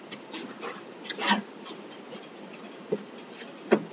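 Makeup sponge rubbing and dabbing acrylic paint onto laser-cut wood: faint, scratchy rubbing with a few soft taps, and a short louder rustle about a second in.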